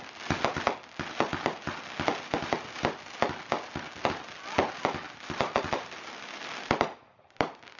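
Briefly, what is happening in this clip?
Fireworks going off.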